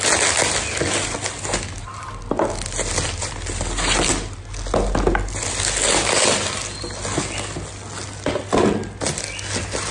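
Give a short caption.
Bubble wrap and plastic packaging crinkling and rustling in irregular bursts as a parcel is pulled open and unwrapped by hand.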